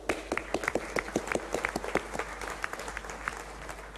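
Audience applauding with many hands clapping, dying away near the end.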